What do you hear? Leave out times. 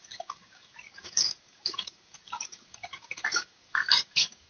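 Light rain.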